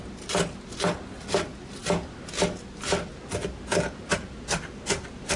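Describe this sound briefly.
Chef's knife cutting large green onions on an end-grain wooden cutting board: sharp knocks of the blade on the wood.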